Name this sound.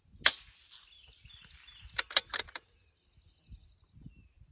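rifle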